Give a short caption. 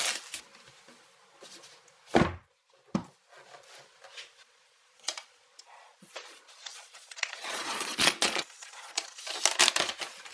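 Cardboard and paper packaging of a new laptop box being handled and opened: scattered crinkling and rustling.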